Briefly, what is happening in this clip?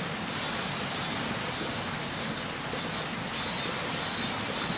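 Steady outdoor hiss.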